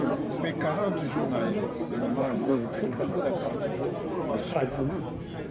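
Speech only: people talking, with voices overlapping in chatter.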